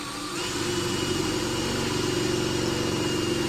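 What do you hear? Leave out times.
Cordless drill boring a hole through a piece of metal angle.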